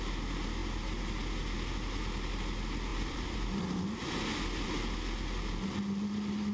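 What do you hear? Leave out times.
Fairchild J44 turbojet engine running steadily on a test stand, a loud, even jet noise.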